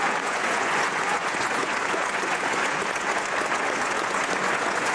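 A large audience applauding steadily: a dense, even wash of many hands clapping.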